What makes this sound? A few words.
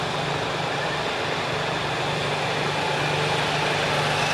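vehicle engine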